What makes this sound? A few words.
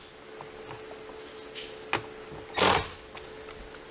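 cordless drill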